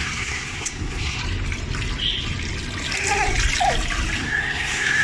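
Milk pouring from a carton in a steady stream into a large aluminium pot already holding milk. There is a sharp click a little under a second in.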